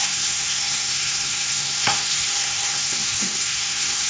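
Diced carrot, leek, onion and garlic sizzling steadily in olive oil in a frying pan as they soften, stirred with a wooden spoon that knocks against the pan twice, just after the start and about two seconds in.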